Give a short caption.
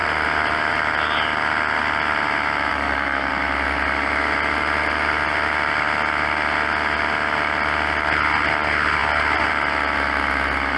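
Paramotor engine running steadily in flight, its pitch sagging and recovering slightly a few times.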